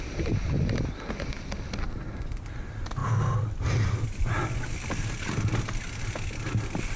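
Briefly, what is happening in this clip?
Santa Cruz Nomad full-suspension mountain bike descending rocky dirt singletrack: tyres crunching over stones and the bike rattling with many irregular knocks and clicks, over a low rumble.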